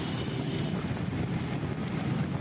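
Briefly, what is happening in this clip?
Motorcycles and other vehicles running through a flooded street, with a steady rush of rain and water spray.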